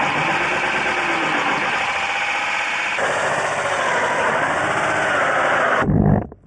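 Corded power drill running a hole saw through painted wooden wall cladding, the motor's pitch wavering as it cuts. The sound changes about three seconds in, stops abruptly about six seconds in, and a brief low thump follows.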